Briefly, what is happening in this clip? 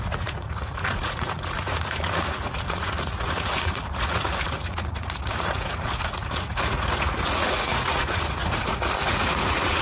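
Packaging being unwrapped by hand: continuous crinkling and tearing with scattered sharp crackles.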